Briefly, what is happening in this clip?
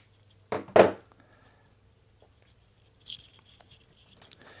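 Wire cutters snipping surplus copper off a stripped mains wire.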